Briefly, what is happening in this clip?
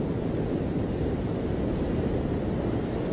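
Ocean surf breaking and washing onto a shore: a steady, low rush of waves, with a higher hiss swelling now and then.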